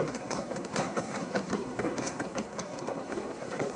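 Screwdriver backing the screws out of a main electrical panel's cover: a run of small, irregular clicks and ticks, several a second.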